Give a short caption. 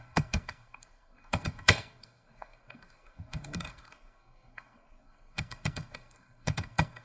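Typing on a computer keyboard: five short bursts of keystrokes with pauses between them.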